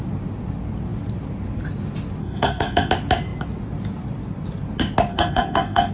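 Two quick runs of sharp, ringing clinks, like glass or metal being tapped: five strikes about two and a half seconds in, then six more about five seconds in, roughly six a second.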